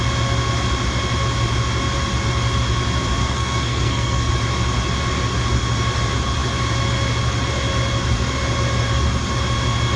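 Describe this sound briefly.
Fire engine running steadily: a low engine drone with a steady high whine layered over it, typical of a diesel engine held at speed to drive the pump.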